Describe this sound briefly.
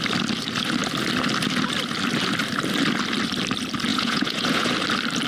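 Whitewater pouring over a kayak pinned vertically in a river siphon, heard from a camera engulfed in the flow: a loud, steady rush of water that comes in abruptly.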